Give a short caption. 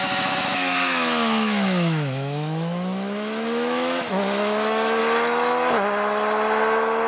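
Yamaha MT-09 inline-three engine accelerating hard from a standing start, its pitch climbing through the revs.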